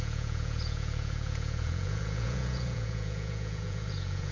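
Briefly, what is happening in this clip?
Porsche 911 flat-six engine idling steadily, with a few brief, slight rises in revs.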